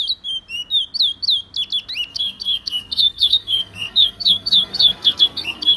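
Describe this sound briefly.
Small black caged finch singing.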